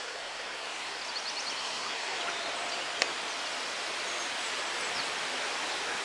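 Outdoor ambience: a steady rustle of wind and leaves with faint high bird chirps, including a short trill about a second in. A single sharp click about three seconds in.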